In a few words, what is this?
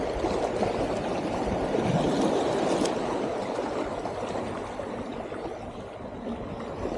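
water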